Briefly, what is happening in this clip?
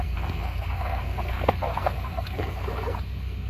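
Steady low rumble of wind buffeting the microphone.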